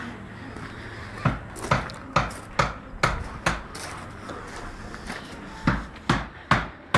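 Repeated sharp knocks, about two a second: a run of six, a pause of about two seconds, then four more near the end, over a steady low hum.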